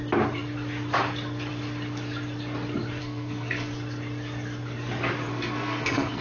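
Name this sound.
measuring cup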